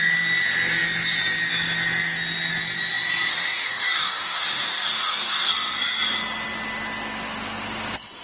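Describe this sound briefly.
Aluminium profile end milling machine at work.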